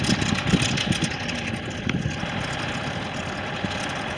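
Radial engine of a Stearman biplane running at low power with a steady, rough drone as the plane taxis.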